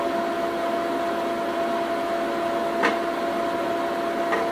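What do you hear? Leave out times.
A steady electrical hum with a fainter tone an octave above it, and a few faint clicks as wire and cable are handled at the board.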